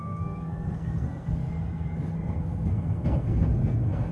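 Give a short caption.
Siemens S200 light rail vehicle heard from inside, pulling away: a steady electrical hum, with the traction motors' whine rising in pitch as the train accelerates.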